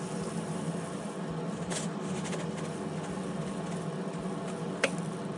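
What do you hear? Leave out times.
Sodium hydroxide (lye) granules pouring from a plastic jar into a plastic cup on a scale: a steady trickling hiss, with a couple of light clicks.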